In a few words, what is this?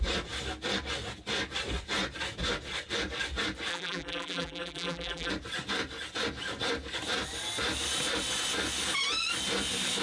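hand saw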